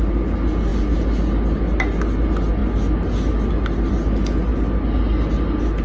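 Silicone spatula scraping thick brownie batter out of a ceramic mixing bowl into a baking dish: soft rubbing and squishing, with a sharp tap about one and a half seconds in. A steady low hum with a faint high whine runs underneath.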